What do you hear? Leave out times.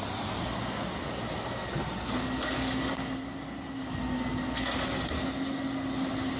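Garbage truck's diesel engine running and revving up and down as the truck works along the street, with a few sharp knocks and clanks.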